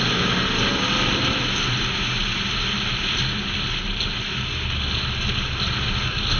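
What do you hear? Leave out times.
Pickup truck driving at road speed, heard from a camera mounted on its hood: a steady rush of wind and road noise over a low engine hum.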